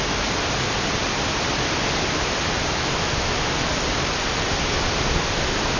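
Steady, even hiss with no distinct sounds standing out.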